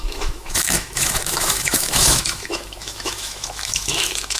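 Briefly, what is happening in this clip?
A person chewing and crunching mouthfuls of spicy papaya salad with rice noodles and raw greens, in irregular crunches throughout.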